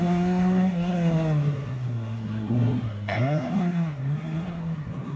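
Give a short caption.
A rally car's engine is revving hard, its pitch swinging up and down repeatedly as the driver lifts off and accelerates through corners.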